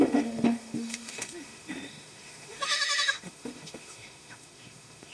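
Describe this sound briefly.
Goats bleating.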